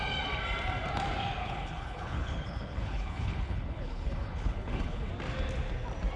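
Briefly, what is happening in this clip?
Players and a coach shouting, echoing in a large sports hall, with the thuds of a futsal ball being kicked and bouncing on the wooden floor.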